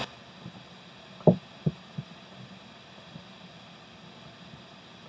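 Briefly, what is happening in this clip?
A few short, soft knocks of gear bumping the plastic kayak as rod and live baitfish are handled.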